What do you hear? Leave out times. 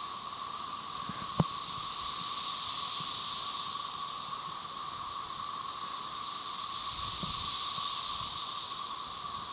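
Chorus of Magicicada tredecassini, the 13-year cassini-type periodical cicadas.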